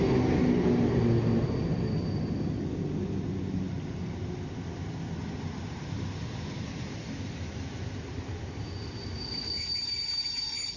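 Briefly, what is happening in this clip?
Electric locomotive hauling an intercity passenger train, coming in and slowing to a stop at a platform.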